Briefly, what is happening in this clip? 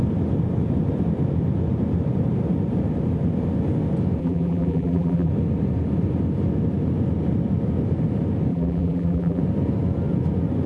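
Airbus A319 jet engines and airflow heard inside the cabin during the climb after takeoff: a steady, loud, low rumble with a faint steady hum in it.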